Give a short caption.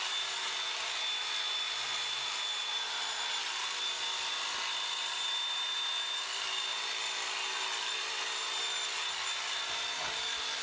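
Electric sheep-shearing handpiece running steadily, a hum with a thin high whine over it, as it shears wool off a sheep.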